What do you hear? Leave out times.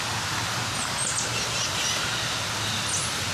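Small birds chirping: scattered short, high chirps over a steady outdoor hiss.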